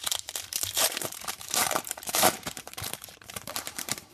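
Foil trading-card pack (2015 Star Wars High Tek) being torn open and crinkled in the hands: a dense run of crackling, loudest about two seconds in.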